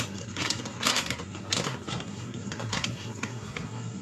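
Irregular light clicks and crinkles of a plastic packet of powdered ube flavoring being handled and scooped from, about two to three a second, over a steady low hum.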